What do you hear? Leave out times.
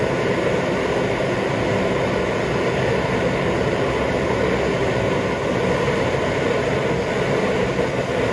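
Handheld gas blowtorch flame burning with a steady rushing hiss, played onto coins until they melt.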